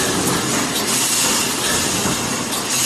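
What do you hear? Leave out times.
Automatic wire mesh welding machine cycling.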